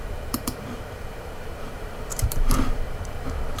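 A few faint, sharp clicks from operating a computer: a pair about half a second in, then several scattered clicks in the second half.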